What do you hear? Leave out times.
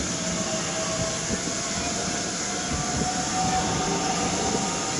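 Bombardier Talent 2 electric multiple unit running past, with a faint electric whine that drifts a little in pitch over steady rolling noise and wheels clicking on the track.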